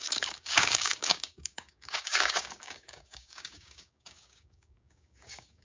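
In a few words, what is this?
booster pack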